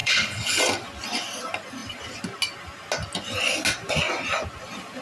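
Spoon stirring and scraping through curdling milk in a stainless steel pot, clinking irregularly against the sides and bottom, with one loud clink about a third of half a second in. It is the constant stirring that keeps the splitting milk (chhena) from sticking to the bottom.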